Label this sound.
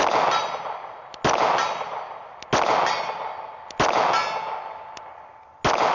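pistol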